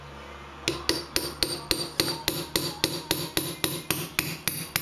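Hammer striking a punch held against the gears on a Toyota T50 gearbox mainshaft, steel on steel, working the middle bearing and first gear loose. Rapid, even blows at about four a second with a bright metallic ring, starting about a second in.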